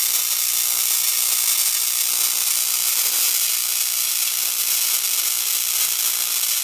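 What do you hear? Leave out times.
High-voltage discharge in an argon-filled glass tube between neodymium magnet electrodes, giving a steady high hiss.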